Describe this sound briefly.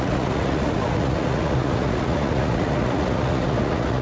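Steady low wind rumble buffeting the microphone on an open ship's deck, an even noise with no clear tone.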